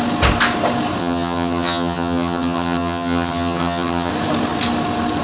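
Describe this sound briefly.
Steady mechanical hum made of a few constant tones over even noise.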